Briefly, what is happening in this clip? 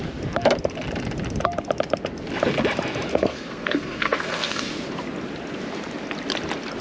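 Wind and water around a small fishing boat.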